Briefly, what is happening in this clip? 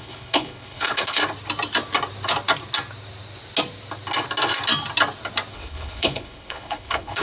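Ratchet wrench clicking in short bursts, over and over, as bolts holding an engine's old fuel pump are worked loose.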